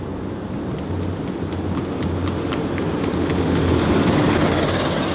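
Wheeled armoured personnel carrier's engine running as it drives past, growing louder to a peak about four seconds in and then easing off, over a steady low hum.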